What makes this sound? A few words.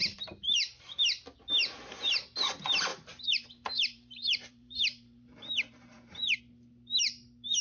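chick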